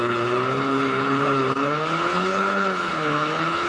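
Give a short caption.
Fire-pump engine running hard.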